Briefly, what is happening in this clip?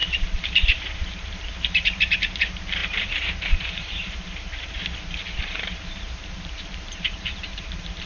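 Small birds feeding at seed and suet feeders: irregular runs of rapid, light clicking and pecking, with a few brief high chirps, over a steady low hum.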